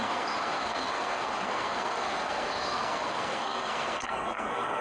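Steady rush of river water over a shallow riffle, with a faint short high chirp recurring about once a second and a single sharp click about four seconds in.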